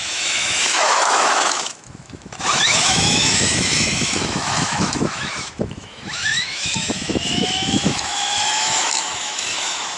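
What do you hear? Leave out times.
Brushless electric motor and drivetrain of a Traxxas Slash 4x4 RC truck whining up and down in repeated bursts of throttle and braking, with short lulls between runs.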